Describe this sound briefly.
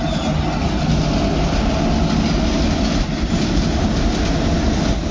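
A long freight train passing close by, hauled by two electric locomotives.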